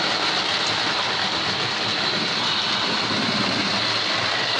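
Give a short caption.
Hornby Coronation Scot model trains running around a model railway layout.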